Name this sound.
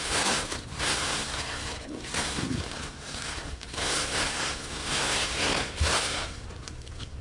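plastic bag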